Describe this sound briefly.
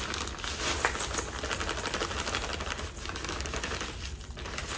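Plastic bag of light brown sugar crinkling and rustling as it is handled, squeezed and shaken while the sugar is poured from it into a stainless steel mixer bowl.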